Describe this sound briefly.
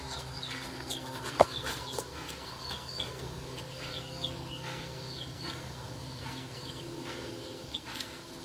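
A brood of young chicks peeping: many short, high cheeps with a downward sweep, overlapping and repeating without pause.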